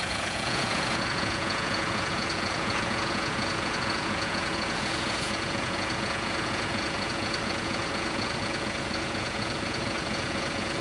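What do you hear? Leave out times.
Scania R400 truck's engine running steadily while its Hiab loader crane's hydraulics extend the boom, a constant hum with a few steady tones.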